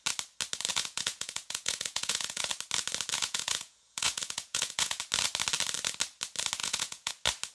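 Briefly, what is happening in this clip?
Ground fountain firework hissing faintly.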